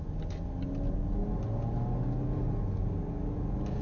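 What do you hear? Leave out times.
In-cabin sound of a Volvo XC90 D5's four-cylinder twin-turbo diesel accelerating.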